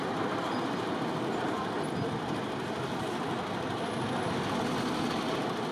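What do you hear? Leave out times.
Steady city street noise of road and rail traffic, with an S-Bahn train running on the elevated track.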